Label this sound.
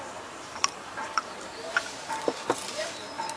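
plastic bag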